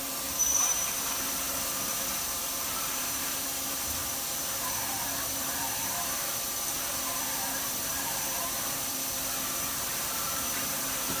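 Daewoo Puma 2500LM CNC turn-mill center running a program: a steady machine hum and a thin high whine, with servo whine that rises and falls in pitch several times in the middle as the turret traverses its axes.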